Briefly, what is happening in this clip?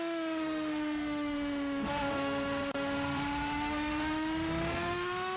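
Race sportbike engine heard onboard at track speed. Its pitch sags through a corner.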